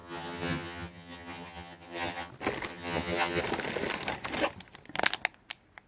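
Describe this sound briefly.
Plastic packaging pouches crinkling and rustling as they are handled and taken out of a box, in irregular bursts of crackle.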